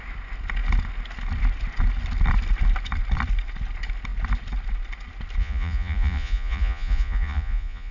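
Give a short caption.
Downhill mountain bike clattering and rattling over a rough dirt and stone trail, with wind rumbling on the rider-worn GoPro's microphone.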